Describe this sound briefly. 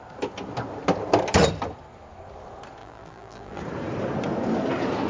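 Metal knocks and clanks of rescue gear being handled in an equipment compartment of a heavy rescue fire truck.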